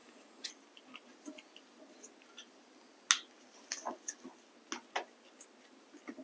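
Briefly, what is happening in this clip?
Scattered small metallic clicks and ticks as a hex key turns a small bolt into the controller cover of a Bafang M600 mid-drive motor, threading it down to snug.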